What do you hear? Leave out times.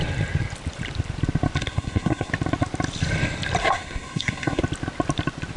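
Water gurgling and sloshing around an underwater camera as a snorkeler swims just below the surface.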